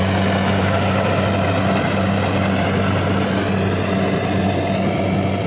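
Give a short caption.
Kubota combine harvester running steadily as it cuts rice, its engine hum growing fainter as the machine drives away.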